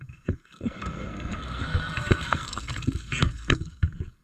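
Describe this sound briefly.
A scuba diver breathing underwater through a regulator, with two long rushes of exhaled bubbles. Scattered clicks and knocks come from shells and stones being shifted on the seabed as the sand is fanned.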